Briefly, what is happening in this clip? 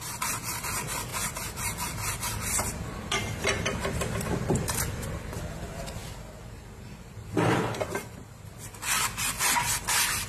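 Kitchen knife paring the fibrous husk off a young green coconut in short, repeated scraping strokes.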